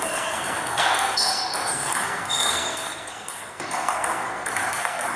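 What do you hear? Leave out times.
Table tennis balls clicking off tables and bats in several rallies at once, with many short high pings overlapping throughout.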